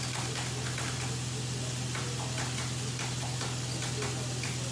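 Chef's knife tapping on a plastic chopping board while finely dicing a bird's eye chilli: irregular light ticks, a few a second. A steady low hum runs underneath.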